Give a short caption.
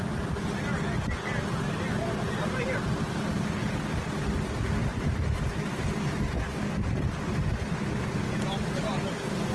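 Storm wind buffeting the microphone in a steady low rumble.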